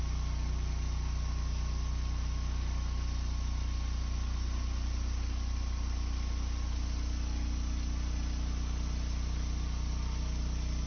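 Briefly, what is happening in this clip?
Gasoline engine of a homemade bandsaw sawmill running.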